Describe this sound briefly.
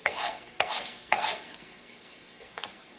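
Lemon being zested on a rasp grater.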